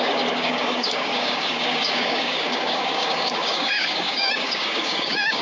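Short bird calls, each with a slightly wavering pitch: one just after the start, then small clusters about three and a half seconds in and near the end. A steady background rush runs underneath.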